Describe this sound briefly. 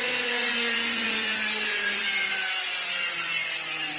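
Washing-machine brushed universal motor spinning on a TDA1085C speed-controller board: a steady whine with many overtones.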